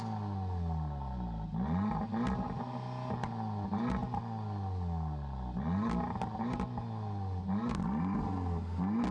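Audi S3 8V's 2.0 TFSI turbocharged four-cylinder engine being revved in neutral: about a dozen quick blips, each rising sharply and falling back. Sharp cracks come between the blips.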